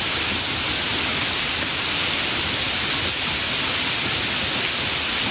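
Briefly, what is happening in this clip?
Heavy rain falling steadily, an even hiss without thunder or other sounds.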